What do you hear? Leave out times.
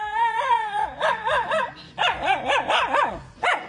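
Shiba Inu dog whining and yelping in a wavering voice: a run of short rising-and-falling yips.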